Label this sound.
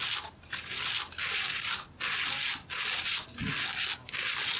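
magnetic balls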